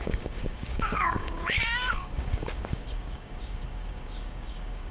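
A cat meowing twice: a short call falling in pitch about a second in, then a louder, wavering meow, with scattered light taps and clicks around it.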